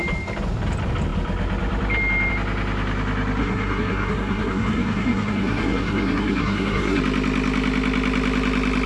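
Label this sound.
skid steer engine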